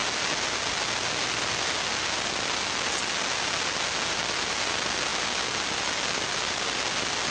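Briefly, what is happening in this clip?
A steady, even hiss, with a few faint sharp clicks of kitchen scissors snipping fish.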